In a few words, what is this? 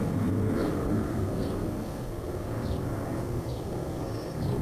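rumble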